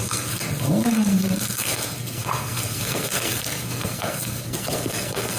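Plastic bubble wrap crinkling and crackling in irregular bursts as it is pulled and unwrapped by hand.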